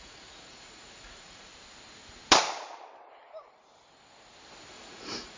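A single shot from a Hi-Point C-9 9mm pistol, about two seconds in, with a brief tail after it.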